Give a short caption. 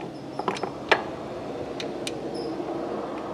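A few small, sharp metal clicks and taps as a kickstand mounting screw is worked into its hole by hand and the stand bracket is shifted.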